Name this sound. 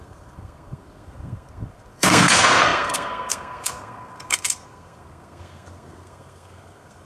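rifle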